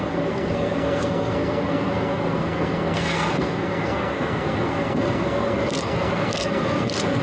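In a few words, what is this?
diesel railbus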